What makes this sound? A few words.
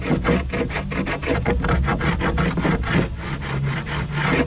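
wood rasping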